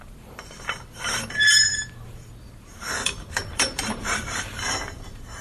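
Steel sliding bolt latch on a metal chain-link gate scraping as it is worked, with one loud ringing metallic clink about one and a half seconds in, then sharp clicks and scrapes between two and a half and four and a half seconds in.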